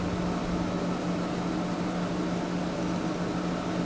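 Steady mechanical hum and hiss with one constant low tone, unchanging throughout.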